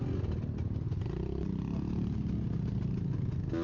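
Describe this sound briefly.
Enduro dirt bike engine running at low speed, its revs rising and falling unevenly as the bike is worked over rocks and ruts.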